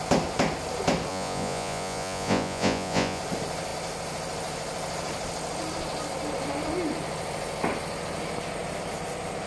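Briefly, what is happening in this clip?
Furniture-workshop din.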